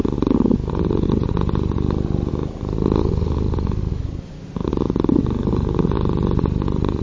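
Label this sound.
cat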